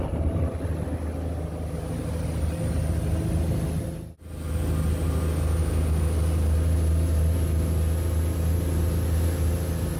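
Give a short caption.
Leyland truck's 411 engine running while the truck drives, heard from inside the cab as a steady low hum.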